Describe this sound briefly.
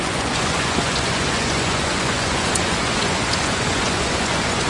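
Steady rain falling.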